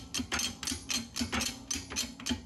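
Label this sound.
metal parts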